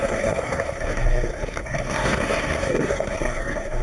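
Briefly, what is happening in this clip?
Steady rushing, gurgling water noise from a camera moving underwater.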